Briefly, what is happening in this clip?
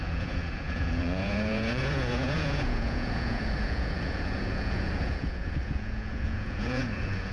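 Motocross bike engine revving hard and easing off over and over as it is ridden around the track, about six strong surges, with a heavy low rumble throughout.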